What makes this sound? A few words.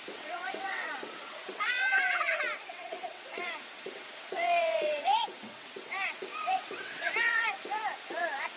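running water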